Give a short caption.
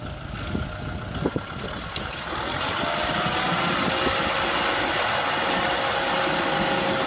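Vehicle engine running.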